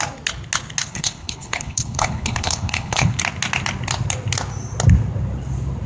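Scattered hand clapping from a small group of people, uneven claps several a second, dying out about four and a half seconds in, with a single low thump near the end.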